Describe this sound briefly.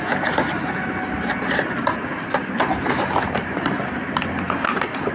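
Cardboard packaging of a realme Buds Q2 Neo box being handled and slid open by hand: irregular scraping, rubbing and small clicks as the sleeve and inner tray move.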